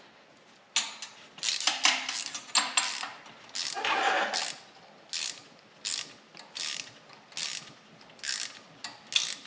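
Ratcheting wrench clicking in short repeated strokes, about one a second, as it screws the adapter die of a hand-held brake line flaring tool into the end of a brake line to form a bubble flare.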